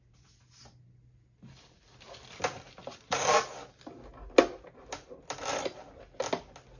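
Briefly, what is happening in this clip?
Cardboard box parts and a plastic wrapping bag handled and rustled while a portable power station is unpacked, in uneven bursts of crinkling and clicks.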